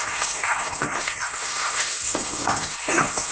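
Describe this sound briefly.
A spatula stirring and scraping yogurt through a sizzling tomato masala in a nonstick kadai, with frequent light clicks of the spatula against the pan over a steady frying hiss and one louder knock late on. The yogurt is kept moving on the heat so that it does not split.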